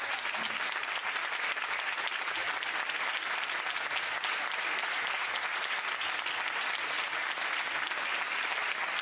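Audience applauding, a dense, steady clapping that cuts off suddenly near the end.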